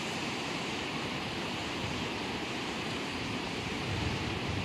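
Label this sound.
ocean waves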